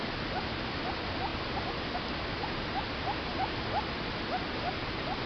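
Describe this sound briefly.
Guinea pig licking a person's hand.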